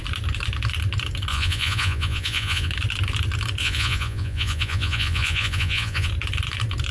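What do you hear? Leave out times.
Fast typing on a custom 65% mechanical keyboard with an aluminum plate, lubed-and-filmed Banana Split linear switches and PBT keycaps: a dense, steady clatter of keystrokes.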